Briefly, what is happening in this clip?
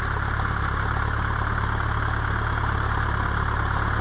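Ferguson tractor engine running steadily, growing gradually louder as the tractor comes closer.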